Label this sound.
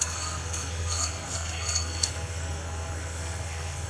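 cooking pot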